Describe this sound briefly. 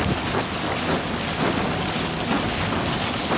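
Water rushing and splashing along a motorised SUP board under way, with wind buffeting the action-camera microphone. Under the rushing runs a faint steady hum from the board's Flipsky 65220 electric motor.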